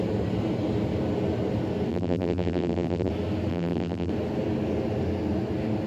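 Airplane flying overhead: a steady, low engine rumble.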